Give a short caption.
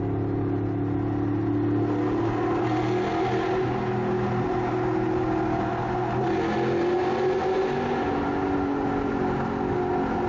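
Audi R8's 4.2-litre V8 with an Armytrix aftermarket exhaust, heard from inside the cabin in a road tunnel, revved hard through the gears. The engine pitch climbs and drops again several times.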